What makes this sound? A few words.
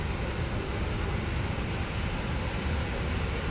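escalator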